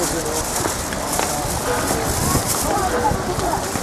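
Outdoor street crowd: many pedestrians' voices chattering indistinctly, with footsteps and a continuous low rumble underneath.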